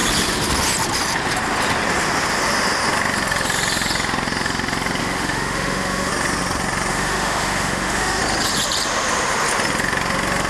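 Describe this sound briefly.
Go-kart's small engine running hard during laps, its note rising and falling with the throttle through the corners.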